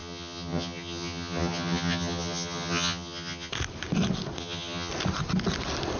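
Fiberglass casting tape crackling and tearing as a cast and glued wood shoe are pried off a horse's hoof with a metal bar, in irregular sharp cracks and crunches.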